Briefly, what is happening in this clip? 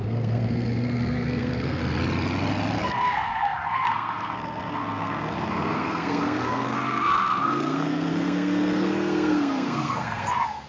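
Drift car engine revved hard, its note wavering up and down quickly as the throttle is worked, over tyre squeal as the car slides.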